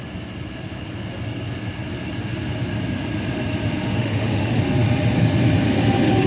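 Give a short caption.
Trenitalia Rock (ETR 521) double-deck electric train running into the platform.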